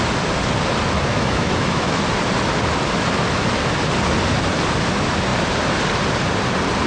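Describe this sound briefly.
Turbulent water surging and churning out below concrete outlet gates, a loud, steady rushing noise.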